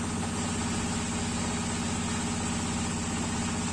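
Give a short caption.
Boat engine running steadily at a constant speed, with a level low hum and no change in pitch.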